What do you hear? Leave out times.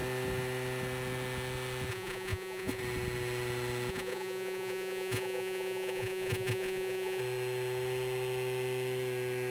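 Small electric model plane's motor and propeller holding it in a hover (prop hang), a steady buzzing whine.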